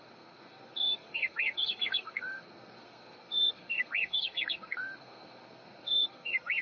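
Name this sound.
bird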